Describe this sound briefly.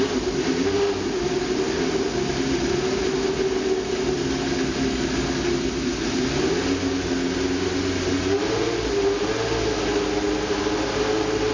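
Ford Cosworth V8 engine of a 1991 Osella Fondmetal Formula 1 car running at a steady fast idle.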